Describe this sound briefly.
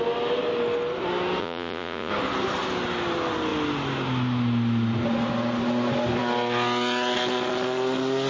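Racing car engines at high revs, the pitch climbing through the gears and dropping back at each shift as the cars pass by.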